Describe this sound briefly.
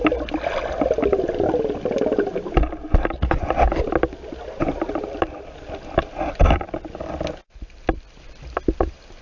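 Underwater water noise picked up by a camera housing on a moving speargun: water rushing and bubbling in uneven surges, with scattered clicks and knocks.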